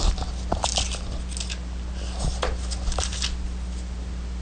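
Clear plastic protective film and a cardboard box tray being handled as a phone is lifted out: light crinkling with a few sharp clicks scattered through, the loudest about a second in.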